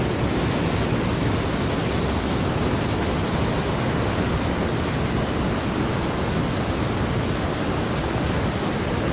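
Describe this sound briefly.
Mountain waterfall and the cascading stream below it: a steady, even rush of falling and tumbling water.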